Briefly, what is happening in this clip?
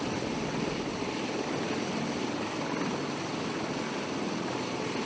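CH-53E Super Stallion heavy-lift helicopter running on the ground, a steady rotor and turbine noise whose loudness and tone shift abruptly a few times.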